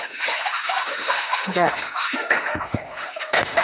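Dishes being washed by hand in a plastic basin of water: water sloshing and splashing, with a couple of sharp knocks near the end.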